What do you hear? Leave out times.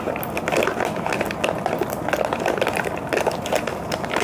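Clear plastic lid of a popcorn tub being pried and peeled open by hand.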